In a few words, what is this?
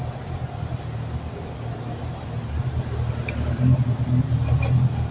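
lighter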